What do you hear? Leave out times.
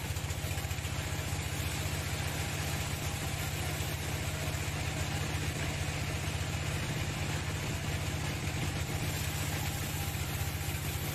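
Vertical band sawmill ripping lengthwise through a large hardwood log: a steady low drone from the mill's drive, with the blade's hiss through the wood on top.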